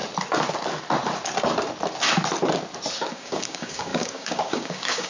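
A litter of Weimaraner puppies scampering and scrabbling on a hard smooth floor: a quick, irregular patter and clatter of many small paws and claws.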